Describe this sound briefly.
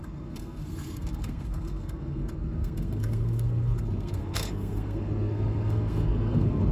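Inside the cabin of a 2001 Audi A4 2.8 Quattro, the 2.8-litre V6 and tyre rumble grow steadily louder as the car pulls away out of a right turn and picks up speed.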